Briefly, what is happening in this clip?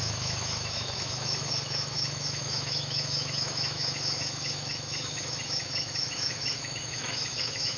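A chorus of crickets or similar insects singing steadily, with a fast even pulsing high in pitch.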